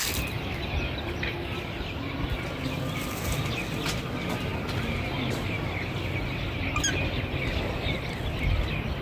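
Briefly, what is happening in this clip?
Many faint bird chirps over a steady low outdoor rumble.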